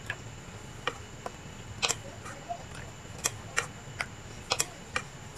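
Light, irregular clicks and taps of a steel ladle knocking against a steel pot and a plastic kulfi mould while thick milk mixture is ladled into the mould cups, over a faint steady low hum.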